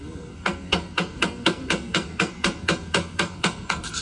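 Hammer striking metal on a tractor engine being dismantled: about fourteen quick, even blows, some four a second, each with a short ring. They start just under a second in and stop near the end.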